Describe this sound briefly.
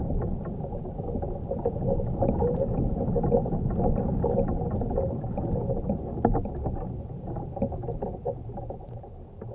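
A tree branch creaking and rattling in the wind, picked up through a magnetic contact microphone strapped to the bark: a dull low rumble with faint ticks and creaks, swelling and easing with the gusts.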